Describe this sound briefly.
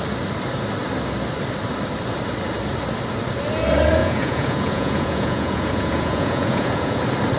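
Combine harvester running steadily while it unloads threshed wheat through its unloading auger: a loud, continuous machine noise with a thin steady whine, swelling briefly louder a few times.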